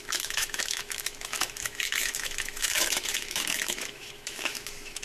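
Foil wrapper of a Panini Prizm football card pack crinkling and tearing as it is pulled open by hand, with dense crackling that is loudest about three seconds in.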